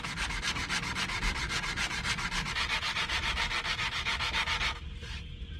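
Hand sanding with 150 grit sandpaper on the edge of a walnut wood veneer top: quick, even back-and-forth scratching strokes that stop suddenly about four and a half seconds in.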